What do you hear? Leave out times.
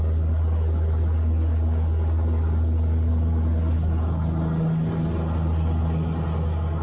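Cessna 172's piston engine and propeller heard from inside the cockpit.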